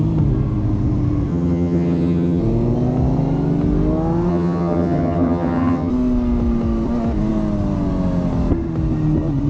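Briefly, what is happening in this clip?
Suzuki GSX-R1000 K8 inline-four running through decatted twin Cobra exhausts while ridden.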